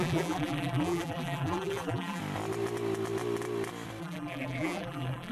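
1994 Honda CG 125 Titan's single-cylinder four-stroke engine catching right at the start, then revved up and down through its modified aftermarket exhaust.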